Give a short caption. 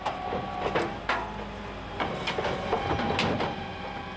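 Refuse truck's rear bin lift emptying a four-compartment wheelie bin.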